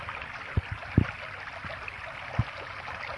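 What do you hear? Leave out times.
Water running steadily along a narrow stone channel, a shallow trickle.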